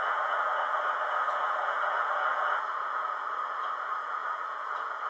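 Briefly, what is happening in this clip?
Howes sound decoder in a Hornby Class 60 model locomotive playing its diesel engine sound at standstill through the model's small speaker.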